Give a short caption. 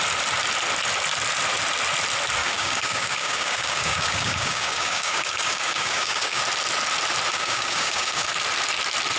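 Heavy rain pouring steadily, a dense even hiss of drops falling on gravel, leaves and trees.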